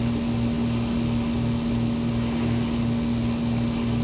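Steady low electrical hum, with a fainter low throb pulsing about three times a second and no other sound over it.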